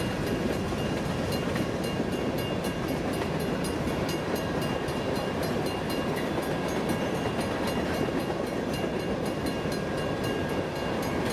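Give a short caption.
Covered hopper cars of a freight train rolling past: a steady rumble and clatter of steel wheels on the rail joints.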